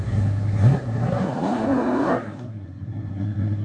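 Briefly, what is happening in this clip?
Muscle-car engines running loud and rough, led by a classic Ford Mustang.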